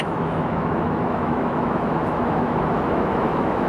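Steady outdoor background noise, an even rumble and hiss with no distinct events, of the kind heard near traffic.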